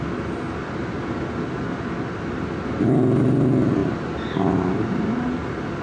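Pembroke Welsh corgi grumbling: a low, drawn-out grumble about halfway through, then a shorter one that falls in pitch a second later.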